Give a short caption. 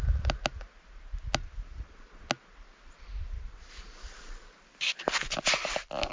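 Low wind rumble on the camera's microphone with scattered sharp clicks and a spell of rustling from the camera being handled.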